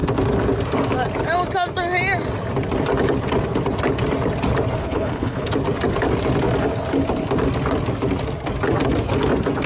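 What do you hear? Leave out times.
E-Z-GO golf cart driving over a dirt track: a steady running rumble with the body knocking and rattling over bumps.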